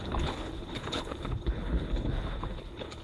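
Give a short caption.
Mountain bike being ridden over rough ground: wind on the microphone.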